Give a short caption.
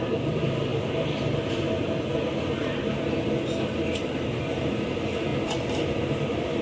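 A steady low mechanical rumble with a constant hum, with a few short light clinks of metal bowls and utensils here and there.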